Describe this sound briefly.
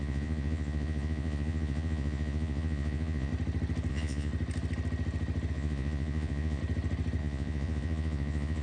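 Honda CRF250L's single-cylinder four-stroke engine running steadily in gear with the rear wheel off the ground. It keeps running with the side stand down because the side-stand and clutch safety switches have been bypassed.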